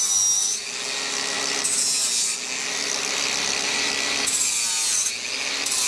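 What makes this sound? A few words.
angle grinder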